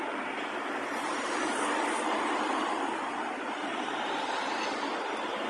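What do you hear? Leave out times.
Road traffic on a city street, a steady noise of passing cars and vans.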